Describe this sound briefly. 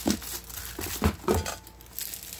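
Paper chicken wrappers and a disposable plastic glove crinkling and rustling as leftover fried chicken is handled.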